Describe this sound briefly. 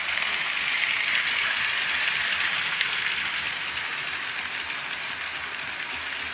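Märklin HO-scale model freight train, a BR 53 articulated steam locomotive pulling a long string of metal ore and hopper cars, running on Märklin M-track.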